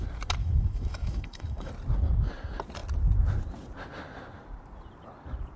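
Wellington boots treading down freshly backfilled soil around a newly planted bare-root blackcurrant, firming it in: irregular soft thuds and scuffs with a few sharper clicks.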